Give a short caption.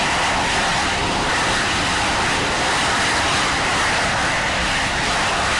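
Firefly Alpha rocket stage firing its engines in a static hotfire acceptance test: loud, steady rocket exhaust noise without a break.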